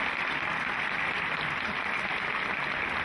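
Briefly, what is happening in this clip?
Audience applauding.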